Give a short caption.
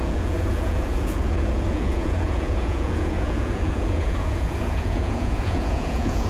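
Steady low rumble of a moving public transport vehicle heard from inside, its running noise unchanging throughout, with a few faint ticks.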